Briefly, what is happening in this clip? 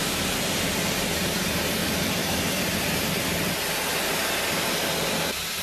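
Aqua Track high-pressure water rail-cleaning vehicle at work: a steady loud rushing hiss of water jets blasting the railheads at about 20,000 psi, over the deep running of its engines and pressure-pump units, with a faint thin steady whine.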